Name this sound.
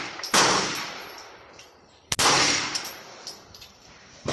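pistol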